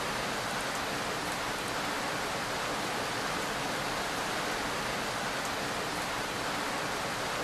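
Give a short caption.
Steady gentle rain: an even, unbroken hiss with faint scattered drop ticks.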